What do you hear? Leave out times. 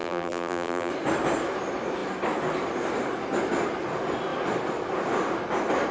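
Running noise heard inside the car of a moving 81-717.5/714.5 Moscow Metro train. It is a steady, loud rumble of wheels on rail with a constant hum and occasional faint clacks.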